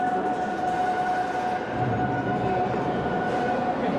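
Overhead workshop cranes carrying a lifted railcar across the hall: a steady high tone holds over a dense mechanical rumble that echoes in the large shed.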